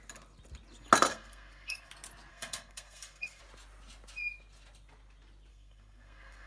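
Caique rummaging in a glass bowl of toys: scattered clinks and clatters, with one loud knock about a second in. Three short high chirps come in between.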